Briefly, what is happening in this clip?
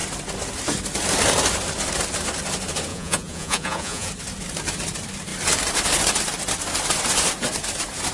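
Pigeons and doves cooing in a loft, over steady rustling and occasional knocks from handling.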